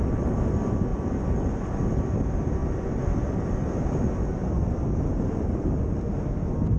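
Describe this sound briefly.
Snowmobile engine running steadily at trail speed.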